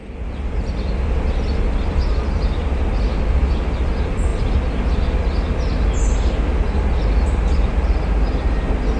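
City ambience fading in: a steady low rumble of distant traffic with small birds chirping over it.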